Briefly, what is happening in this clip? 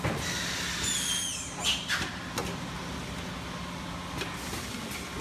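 Thermoforming blister packaging machine running.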